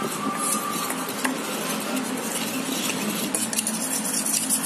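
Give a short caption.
A spoon stirring a maida and cornflour batter in a steel bowl, with light scraping and small clinks against the metal, over a steady low drone.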